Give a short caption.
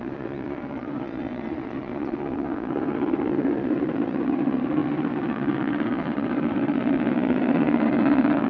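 LMS Princess Royal class Pacific No. 6201 Princess Elizabeth, a four-cylinder steam locomotive, working hard up a 1-in-96 gradient.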